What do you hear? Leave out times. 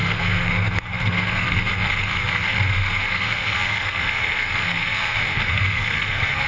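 A car driving at speed, heard from inside the cabin: steady engine and road noise, the engine note slowly rising and falling.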